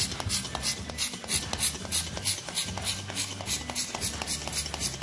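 Small hand pump for bike tyres and balls worked in quick strokes, a rhythmic puff of air several times a second, as it inflates an 18-inch clear bubble balloon.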